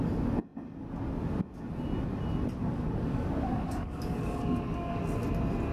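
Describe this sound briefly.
Nishitetsu 9000 series electric train heard from the driver's cab, with a steady rumble of wheels on rail.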